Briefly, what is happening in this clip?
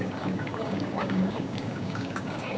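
Close-up mouth sounds of a person chewing a chicken drumstick: irregular wet smacks and clicks of lips and teeth.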